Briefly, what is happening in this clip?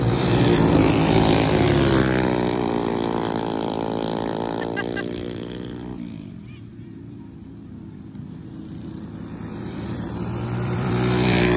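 Go-kart engines running hard on a dirt oval.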